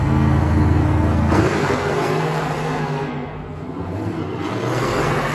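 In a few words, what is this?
monster truck engine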